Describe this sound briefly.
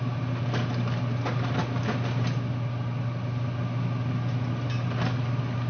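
Cooking clatter of metal pots, bowls and utensils being handled, knocked and scraped at irregular intervals over a steady low hum.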